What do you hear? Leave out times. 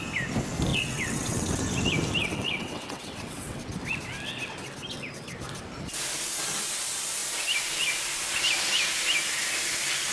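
Birds chirping and singing outdoors throughout.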